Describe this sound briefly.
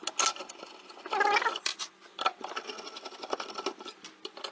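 Screwdriver working out the screws on the recoil starter housing of a Tecumseh two-stroke engine: scattered small metal clicks and scrapes.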